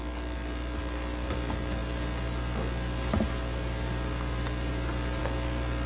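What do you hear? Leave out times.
Steady electrical mains hum, several low steady tones at once, with faint hiss.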